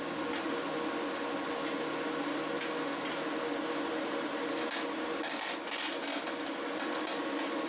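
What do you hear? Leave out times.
Solar inverters and their transformer running, a steady hum and whir with several steady tones held throughout.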